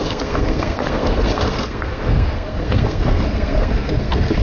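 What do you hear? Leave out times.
Wind buffeting the camera microphone and the rumble and rattle of an e-mountain bike's tyres rolling over a loose, rocky dirt trail.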